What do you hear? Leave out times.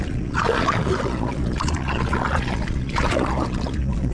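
Water splashing and swishing around an inflatable packraft at irregular intervals.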